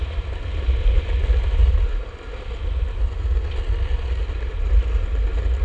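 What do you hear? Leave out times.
Longboard wheels rolling fast down an asphalt road, with wind buffeting on the microphone as a loud, fluctuating low rumble.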